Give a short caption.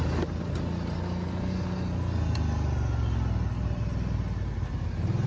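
Kawasaki Brute Force ATV engine running while riding, its note rising and falling as the throttle is opened and eased.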